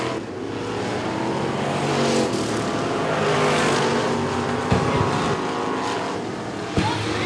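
Dirt-track street stock race car engines running hard as a pair of cars circles the oval, swelling to their loudest about three seconds in. Two short low thumps come near the end.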